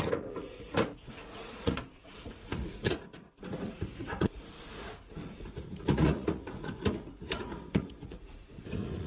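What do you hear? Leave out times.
Vise grips and large-jaw pliers working on an old metal kitchen sink basket strainer while its locknut ring is unscrewed: irregular metal clicks, clanks and scraping of tool jaws on the ring and threads.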